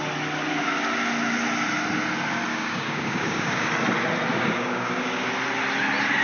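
Several cars driving past one after another, their engine notes overlapping and shifting in pitch as each one goes by. A new, higher engine note comes in near the end.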